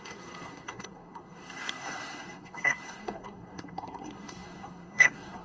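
Aftermarket Android touchscreen car stereo giving two short beeps as it is tapped, the second louder, over a steady low hum with small handling clicks and a brief rustle about one and a half seconds in.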